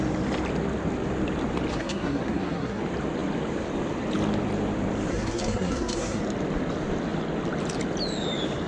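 Shallow river water running over rocks, with wind on the microphone.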